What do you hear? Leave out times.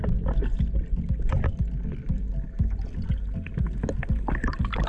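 Water heard underwater.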